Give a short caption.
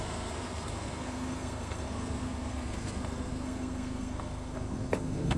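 Subaru Impreza WRX STI's turbocharged flat-four (boxer) engine idling steadily.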